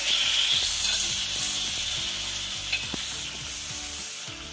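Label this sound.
frying prawns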